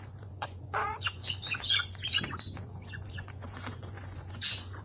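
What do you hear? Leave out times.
Budgerigar chirping and chattering in short bursts, mixed with sharp irregular clicks and taps as it pecks and pushes the hollow plastic balls on a wooden spinner toy. A faint steady low hum sits underneath.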